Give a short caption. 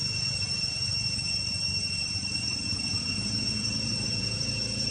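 A steady high whine at two pitches, unchanged throughout, over a low rumble.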